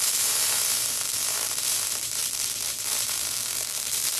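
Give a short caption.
MIG welder laying a bead on the steel tube roll cage.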